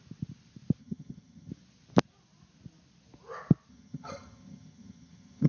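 Boxer dogs at play with a balloon: a scatter of sharp thumps and knocks, with two or three short, breathy barks from about three and a half seconds in.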